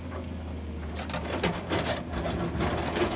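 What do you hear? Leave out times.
Volvo EC210B LC crawler excavator's diesel engine running steadily under load as the bucket digs into a face of broken shale and rock.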